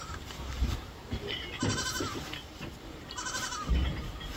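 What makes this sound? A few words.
goat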